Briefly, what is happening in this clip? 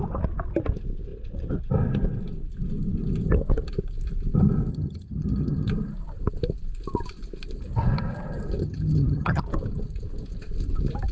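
Underwater water noise picked up by a diving camera.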